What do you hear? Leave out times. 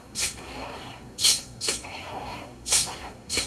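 4xiDraw pen plotter at work: its stepper motors hum steadily while the pen scratches over the paper.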